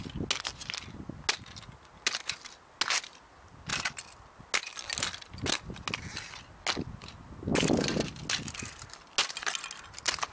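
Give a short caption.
Dr. Martens steel-toe boots stamping on and grinding the broken plastic pieces of a toy tram on asphalt: many sharp plastic cracks and snaps. There are a few longer crunching scrapes of fragments ground underfoot.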